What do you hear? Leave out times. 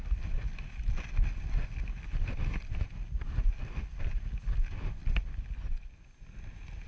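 Wind rumbling on a small camera microphone, with footsteps in snow and knocks from handling as the camera is carried across a snowy field.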